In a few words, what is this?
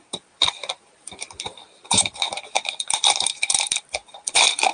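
pack wrapper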